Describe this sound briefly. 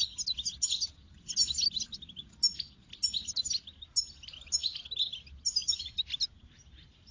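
European goldfinch singing: long runs of rapid, high twittering phrases, broken by a couple of brief pauses.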